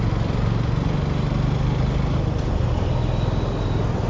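Motorcycle engine running steadily while riding, with a rushing hiss of wind over it; near the end the hiss drops away suddenly, leaving the engine's low pulsing.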